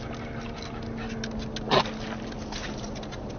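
Small handling noises aboard a skiff: one sharp click about one and a half seconds in, then a few lighter ticks, over a faint steady hum.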